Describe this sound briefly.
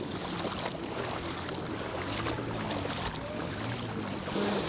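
Flood water splashing and sloshing as feet wade through it and a bicycle wheel cuts through it.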